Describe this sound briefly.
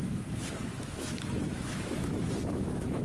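Wind buffeting the microphone.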